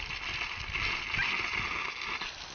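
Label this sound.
water leak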